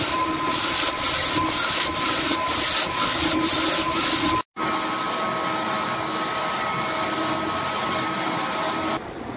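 UV flatbed printer running a print job: its carriage and motors run with a steady several-pitched whine and a regular swishing pulse about twice a second. It cuts out for an instant about halfway and drops to a quieter hum near the end.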